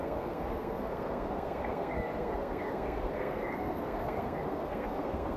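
Steady outdoor rushing of rain and river water, with a few faint high bird chirps about one and a half to two and a half seconds in.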